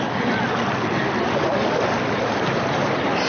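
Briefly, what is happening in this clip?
Steady, soft rushing ambient noise with no distinct sound standing out.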